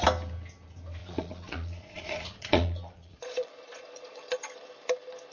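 Hands kneading wet chapati dough in a steel bowl, with irregular wet squelches and knocks against the bowl. About three seconds in, the sound changes suddenly to scattered light taps of a dough ball being patted flat on a wooden rolling board.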